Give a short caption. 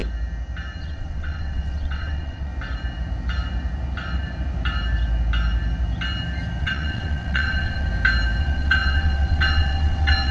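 Diesel-hauled freight train passing close by, its locomotives and wheels rumbling on the rails.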